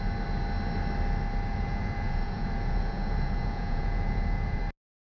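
Twin-engine Airbus H145 helicopter in flight, heard from inside the cockpit: a steady heavy rumble with a high whine over it. It cuts off suddenly near the end.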